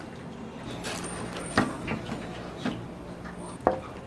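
Raw chicken drumsticks being handled and mixed in a stainless steel bowl, with soft wet shuffling and a few sharp knocks against the bowl about a second apart, two of them loud.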